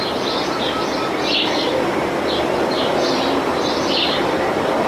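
Small birds chirping in short, repeated high bursts over a faint, steady background rumble.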